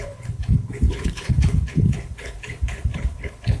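Small plastic toys clicking and knocking together and against the tabletop as a child's hand moves and picks them up, a string of irregular light clicks, a few every second.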